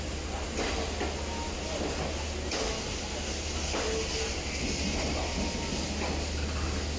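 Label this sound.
train wheels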